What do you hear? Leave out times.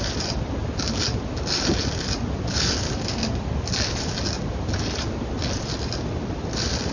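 Heljestrand MK No. 4 straight razor scraping through lathered stubble on the first pass.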